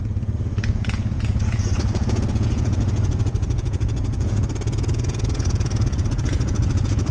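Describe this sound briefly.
ATV engine running steadily under load as the quad is ridden along a rough trail, with occasional knocks and clatter from the machine over the ground.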